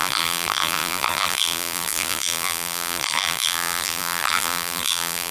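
Steel spoon clinking against a glass bowl while stirring custard powder into milk to mix out the lumps: about ten light, irregularly spaced clinks.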